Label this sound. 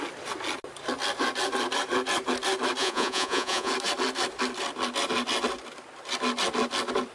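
wood rasping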